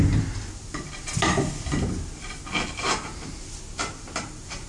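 A marble threshold set down on a rough, gritty concrete floor and shuffled into place: a knock just as it begins, then irregular scraping and light clicks of stone on grit.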